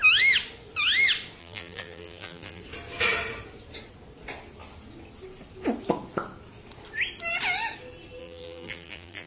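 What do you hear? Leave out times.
Rose-ringed parakeet (Indian ringneck) giving shrill, arching squawks.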